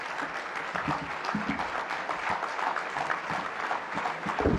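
A large audience applauding steadily, with a single low thump near the end.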